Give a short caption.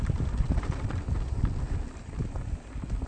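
Wind buffeting the microphone with a continuous low rumble, and many small irregular clicks and rattles from a mountain bike rolling fast down a dry dirt trail.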